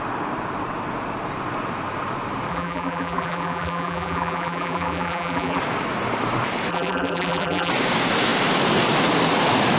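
Street traffic noise: a steady hiss of passing cars that grows louder about halfway through.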